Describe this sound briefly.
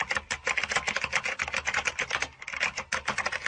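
Computer keyboard typing: a fast, continuous patter of key clicks.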